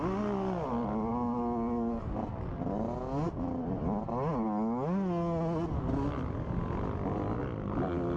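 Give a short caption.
Motocross dirt bike engine heard from on board, revving up and falling back again and again as the rider accelerates, shifts and rolls off around the track.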